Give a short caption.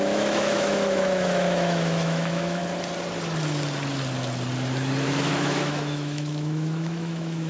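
An off-road 4x4's engine labouring through deep mud, its pitch rising and falling slowly as the throttle is worked.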